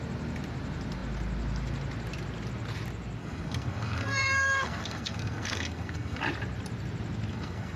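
A cat gives one short, high, level-pitched meow about halfway through, the loudest sound here. A few sharp clicks of dry kibble against the bowls follow, over a low steady background hum.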